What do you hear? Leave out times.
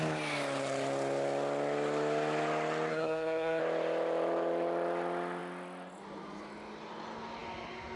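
Mitsubishi Lancer Evolution hill-climb car's turbocharged four-cylinder engine driven hard on a closed mountain road. The engine note climbs steadily through the revs and drops back between stretches.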